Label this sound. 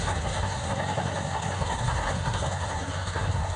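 combine harvester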